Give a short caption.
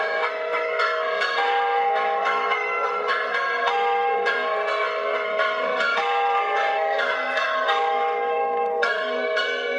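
A set of bronze church bells in a belfry chimed by hand: a ringer pulls ropes tied to the clappers so they strike the hanging bells. The strikes come in a fast, continuous pattern, each overlapping the ringing of the last.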